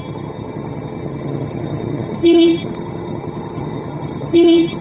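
Tractor horn honked in two short blasts about two seconds apart, each under half a second, over a steady low hum.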